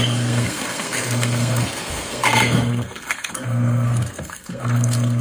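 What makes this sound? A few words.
washing machine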